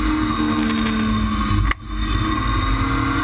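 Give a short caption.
BMW Compact M3ti rally car's straight-six engine, heard from inside the cabin, pulling hard under acceleration with its pitch climbing.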